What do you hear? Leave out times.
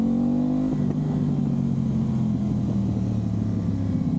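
Aprilia RS660's parallel-twin engine through a Mivv Delta Race aftermarket exhaust, heard from the rider's seat on the move. The revs ease off early, hold fairly low with a few dips and rises.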